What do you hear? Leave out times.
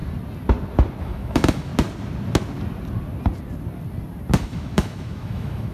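Aerial fireworks shells bursting in a display: about fifteen sharp bangs at irregular intervals, several coming in quick pairs.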